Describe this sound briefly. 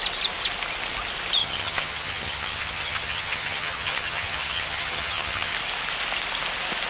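Steady rain.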